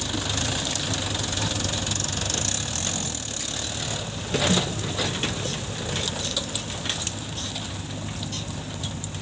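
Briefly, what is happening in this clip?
Diesel tractor engine running steadily near idle.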